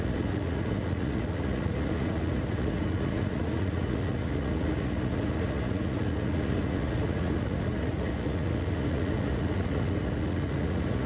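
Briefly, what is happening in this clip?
Tecnam P92 Echo Super's Rotax 912 four-cylinder engine and propeller running steadily in cruise flight, a loud, even drone heard from inside the cockpit.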